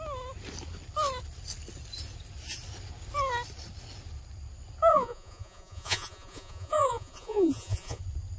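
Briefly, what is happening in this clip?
Outdoor forest ambience: a steady high-pitched insect drone with chirping calls and scattered clicks and knocks.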